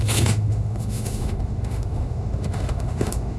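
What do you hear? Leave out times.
A box being opened by hand: its tape and packaging are cut and torn.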